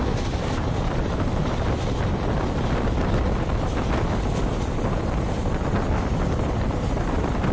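Wind buffeting the phone's microphone at the open door of a fast-moving passenger train, over the steady rumble of the train running along the track.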